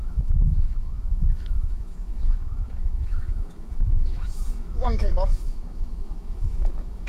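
Wind buffeting the microphone: a heavy, gusting low rumble, with a short voice about five seconds in.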